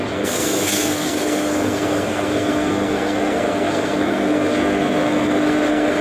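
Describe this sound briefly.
Indian Railways electric locomotive pulling a passenger train toward the platform: a steady rumble with a faint hum, growing slowly louder as it nears.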